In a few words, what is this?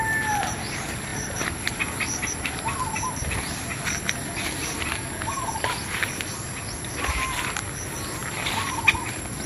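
rooster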